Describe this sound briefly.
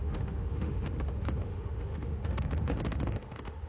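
Outboard motor on a small speedboat running at speed, a steady drone over a rush of wind and water.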